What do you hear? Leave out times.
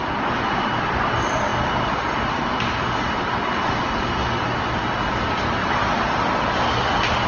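Steady low hum with an even hiss: the room tone of a building hallway.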